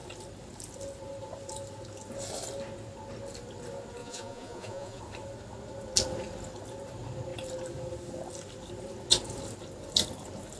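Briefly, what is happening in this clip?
Wet mouth sounds of a person eating rice and curry by hand: quiet chewing with about nine sharp, wet lip smacks spread through, which sound like drips.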